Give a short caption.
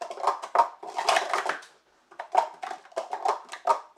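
Plastic sport-stacking cups being stacked up and down at speed on a stacking mat.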